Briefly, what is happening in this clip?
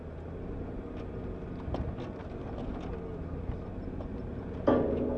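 Off-road vehicle driving slowly over a rough woodland track, its engine a steady low hum with scattered knocks and clunks.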